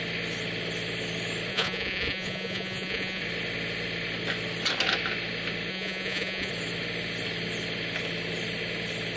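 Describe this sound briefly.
John Deere 3032E compact tractor's three-cylinder diesel engine running steadily, with a few short knocks and clicks scattered through it.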